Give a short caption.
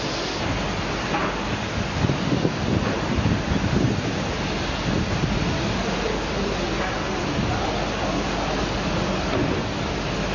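Steady rushing noise of a heat shrink tunnel's hot-air blower and the running packaging-line machinery as a film-wrapped bundle of cans passes through.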